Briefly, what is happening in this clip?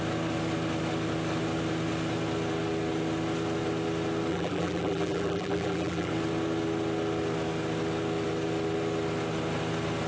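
DK2 Power OPC506 wood chipper's Kohler engine running steadily at speed.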